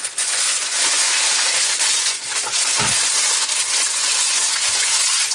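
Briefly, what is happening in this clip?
Cooking sounds: metal utensils and pots clink and knock a few times.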